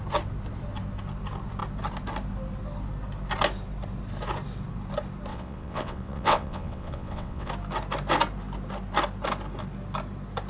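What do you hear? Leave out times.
Glossy sheet covering a thick cut-out paper fish crinkling and crackling as fingers press and smooth it down: scattered, irregular sharp clicks over a steady low hum.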